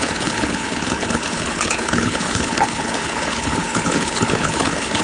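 Electric hand mixer running steadily, its beaters whipping cream cheese and sugar into frosting in a stainless steel bowl.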